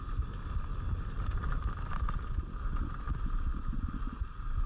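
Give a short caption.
Mountain bike rolling along a dirt singletrack, with wind buffeting the microphone and the rattle and knock of tyres and frame over the trail. A steady high buzz runs under it.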